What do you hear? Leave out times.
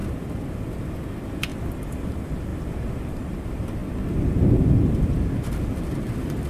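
Thunder rolling over steady rain.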